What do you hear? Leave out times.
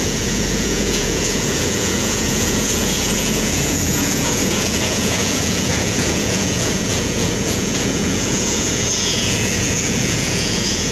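A freight train of loaded steel-coil wagons, hauled by a Bombardier Traxx E186 electric locomotive, passes close by. The wheels clickety-clack evenly over the rails.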